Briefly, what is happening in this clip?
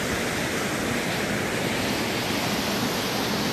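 Steady rush of a small waterfall and the shallow stream below it running over flat rocks.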